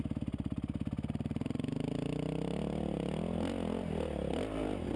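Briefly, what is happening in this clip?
Dirt bike engine running hard, its pitch rising and falling again and again with the throttle as it is ridden over rough dirt trail.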